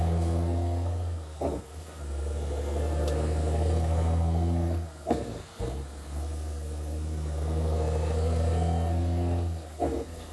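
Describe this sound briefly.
Caterpillar C-15 inline-six diesel of a truck pulling through the gears of an 18-speed transmission, heard from inside the cab. The engine note climbs in pitch and cuts off at each gear change.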